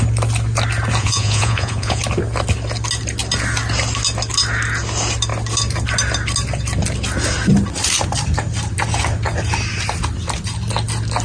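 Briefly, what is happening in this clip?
Chow chow puppy eating off a ceramic plate, with many irregular sharp clinks as it eats against the plate.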